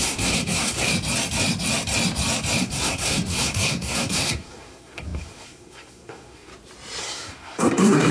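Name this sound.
sharpening stone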